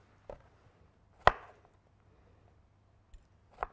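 Kitchen knife cutting strawberries against a cutting board: a faint tap, one sharp chop about one and a half seconds in, then two lighter taps near the end.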